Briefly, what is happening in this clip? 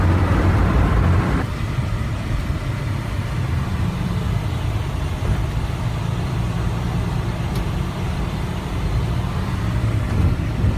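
A vehicle engine running steadily with a low hum.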